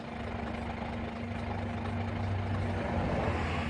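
A truck engine idling nearby: a steady low hum with one constant tone, growing a little louder over the few seconds.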